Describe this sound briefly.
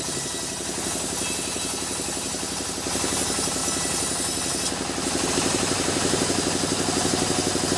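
Band sawmill running steadily with a constant mechanical drone, its blade cutting through mahogany.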